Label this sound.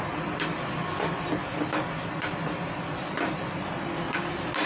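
spoon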